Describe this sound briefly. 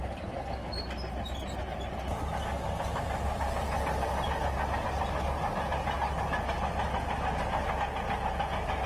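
Shantui crawler bulldozer's diesel engine running under load with the clatter of its steel tracks as it pushes a load of sand.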